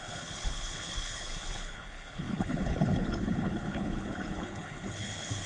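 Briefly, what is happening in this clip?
Scuba diver breathing through a regulator underwater.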